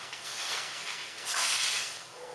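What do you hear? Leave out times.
Repeated short swishes of a wooden long staff (jang bong) swung and spun through the air, mixed with knocks of bare feet and the staff on the training mats.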